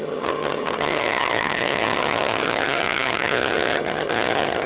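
Drift car's engine held at high revs, its pitch rising and falling as the car slides, over loud tyre squeal.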